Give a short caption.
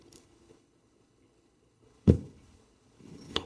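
Y-shaped vegetable peeler shaving thin ribbons off a fresh cucumber on a wooden board.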